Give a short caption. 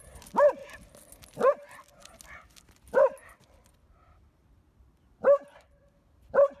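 A shaggy medium-sized dog on a leash barking at a cat it has spotted.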